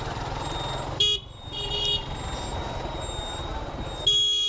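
Motorcycle engine running at low speed, with a vehicle horn honking briefly about a second in and again, longer, near the end.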